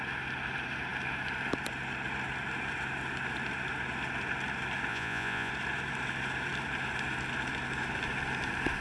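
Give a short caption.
Combine harvester with a six-row Gira Sole sunflower header, running steadily while it harvests dry sunflowers. The steady machine noise grows gradually louder as it comes closer.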